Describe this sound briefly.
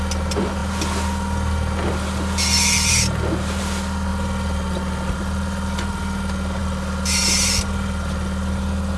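Boat's outboard motor running steadily at trolling speed while a salmon is fought on a trolling rod.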